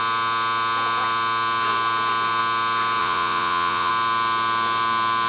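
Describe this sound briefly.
ARB high output air compressor running steadily, a constant buzzing drone at a fixed pitch, as it pumps air through a coiled hose into a flat tire.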